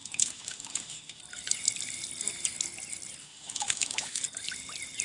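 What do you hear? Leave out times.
Running water trickling, with many small irregular drips and plinks over a soft steady hiss.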